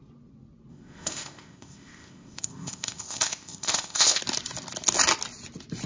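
A 2020 Prizm football card pack's wrapper being torn open and crinkled: a run of crackling rustles that starts about a second in, is loudest in the middle and dies away near the end.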